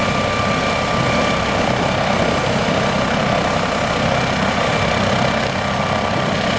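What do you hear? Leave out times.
MD 902 Explorer twin-turbine helicopter running on the ground with its main rotor turning: a steady turbine whine over rotor noise.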